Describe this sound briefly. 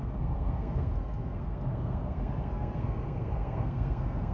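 Steady low rumble of tyre, road and engine noise inside a car's cabin while driving at freeway speed.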